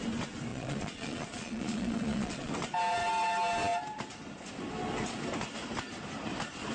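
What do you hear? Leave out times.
Passenger coaches of two express trains passing close by on adjacent tracks, steel wheels clattering steadily over the rail joints.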